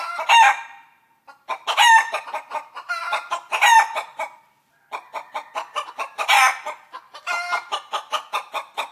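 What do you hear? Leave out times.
A hen cackling: runs of quick, short clucks, each ending in a louder squawk, repeated several times with brief pauses.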